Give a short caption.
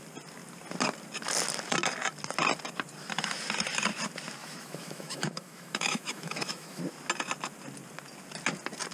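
Ice axe picks striking and scraping on thin ice and rock during mixed climbing: irregular sharp strikes with scratchy scraping between them.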